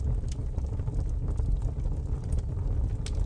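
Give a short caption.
Wood fire burning in a fireplace: a steady low rumble of the flames with sharp crackles and pops from the burning logs at irregular intervals.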